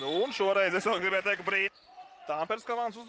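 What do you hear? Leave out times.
A TV basketball commentator talking over live game sound, with a basketball bouncing on the hardwood court.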